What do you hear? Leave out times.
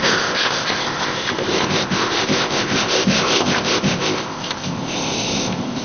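Sheet of Japanese dry sandpaper rubbed by hand over dried, rough touch-up paint on a car's lower body panel, in quick, even back-and-forth strokes.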